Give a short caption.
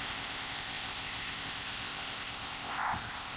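Pressure-washer wand spraying a high-pressure jet of water onto carpeted car floor mats: a steady hiss of spray.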